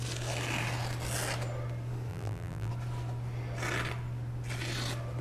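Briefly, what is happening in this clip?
A kiritsuke gyuto knife slicing through paper: three soft rasping swishes.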